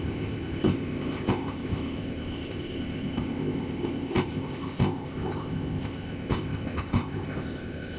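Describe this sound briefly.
Vande Bharat Express electric multiple unit rolling past as it pulls out: a steady rumble of wheels on rail with faint steady whining tones and sharp clicks as the wheels cross rail joints.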